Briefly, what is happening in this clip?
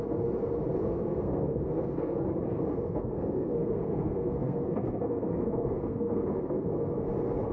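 Tokyu 9020 series electric train running at speed.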